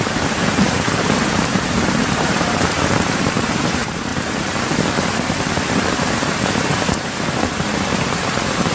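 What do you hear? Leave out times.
Heavy rain falling steadily on grass, leaves, stones and puddles: a dense, even hiss.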